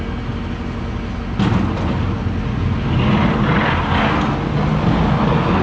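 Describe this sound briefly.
Pickup truck engine running steadily, the sound swelling and dipping in level without stopping.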